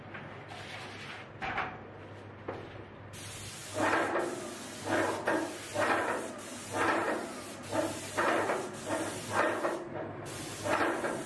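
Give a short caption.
Airless paint sprayer's gun spraying in long trigger passes.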